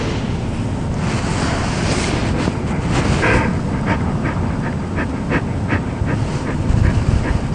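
A dog panting with her muzzle poking out from under a kotatsu quilt: short quick breaths, about two to three a second, from about four seconds in. Before that there is a soft hiss and one sharp, loud sound about three and a half seconds in.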